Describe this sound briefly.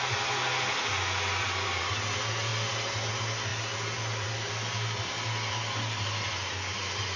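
A Roomba robot vacuum running on carpet, its motor giving a steady hiss.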